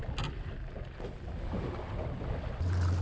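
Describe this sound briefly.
Small skiff on choppy water with wind on the microphone, and scattered knocks and rustles as a fish is packed into an ice-filled cooler.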